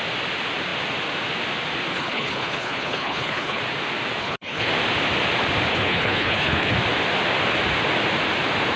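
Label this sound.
ambient noise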